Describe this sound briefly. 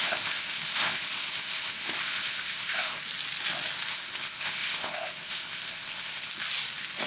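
Nasi goreng sizzling in a hot non-stick pan while a slotted spatula stirs and turns it, with irregular scraping and tapping strokes over a steady frying hiss.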